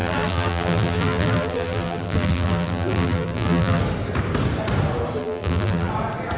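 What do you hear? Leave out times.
Several basketballs being dribbled and bounced on a hard sports-hall floor at once, making a steady stream of overlapping, irregular thuds.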